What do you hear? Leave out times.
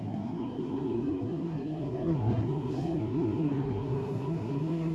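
Keihan 7000 series train's Toyo IGBT-VVVF inverter and traction motors whining as the train accelerates, several tones climbing slowly in pitch over a steady running rumble, heard from inside the car.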